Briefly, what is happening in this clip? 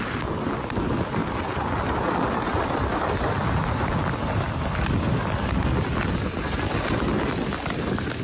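Heavy rain pouring, a dense steady hiss with a low rumble underneath that swells and eases.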